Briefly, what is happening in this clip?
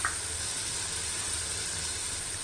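Onion-tomato spice paste, with turmeric and chilli, sizzling in hot oil in a large kadai as the masala is fried down. It is a steady frying hiss.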